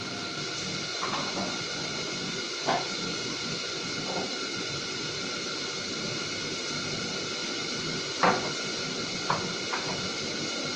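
Covered pan cooking on a lit gas burner: a steady hiss, with a few sharp ticks and pops from the pan, the loudest about eight seconds in.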